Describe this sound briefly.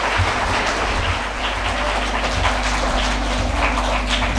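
An auditorium audience applauding steadily: many hands clapping together at the close of a speech.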